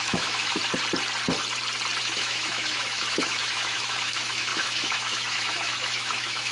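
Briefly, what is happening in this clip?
Pork hock deep-frying in hot oil under a pan lid: a steady sizzle with scattered sharp pops as water in the meat spits in the oil.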